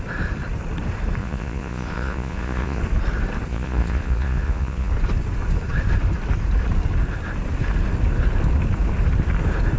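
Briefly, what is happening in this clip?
Steady rush of wind and vehicle travel noise on a moving point-of-view camera, heaviest in the low end.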